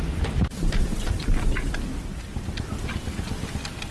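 Soft, irregular clicks and knocks over a low rumble, most of them in the first two seconds: a soldier's gear and metal canteen being handled in a war film's soundtrack.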